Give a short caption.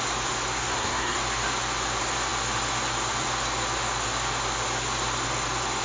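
A steady low hum with a constant hiss over it, unchanging throughout.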